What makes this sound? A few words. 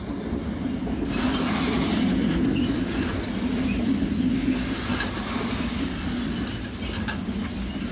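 freight train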